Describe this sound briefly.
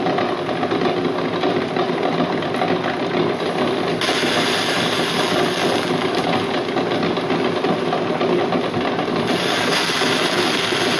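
Eggs boiling hard in a stainless steel saucepan: water bubbling at a rolling boil, with a fast rattle of the eggs knocking against the pan. A few stretches of louder hissing come and go.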